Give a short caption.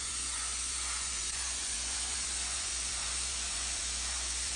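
Steam hissing steadily out of the pressure valve of a large aluminium pressure cooker, over a steady low hum.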